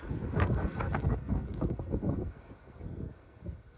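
Wind buffeting the microphone in strong irregular gusts, a low rumble that is loudest for the first two and a half seconds and then drops away to a lighter rumble.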